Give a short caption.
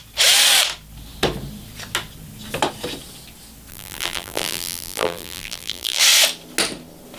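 Woodworking sounds.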